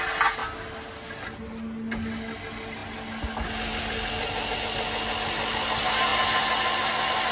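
Peddinghaus Avenger beam drill line running with a steady machine hum. There is a sharp knock about half a second in, and from about four seconds the sound grows louder and hissing, with a whine, as the spindle's twist drill cuts into the steel beam.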